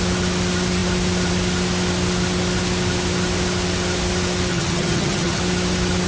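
Steady tape hiss with a constant low electrical hum from a VHS transfer; no game sound or voices are heard.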